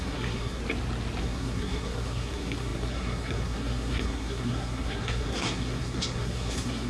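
Close-miked chewing of garlic bread: small scattered crunches and mouth clicks, the sharpest a little past halfway, over a steady low hum.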